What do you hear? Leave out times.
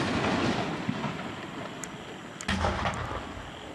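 A 3-inch, 500-gram Dominator Nishiki Kamuro Super Finale fireworks cake firing shot after shot.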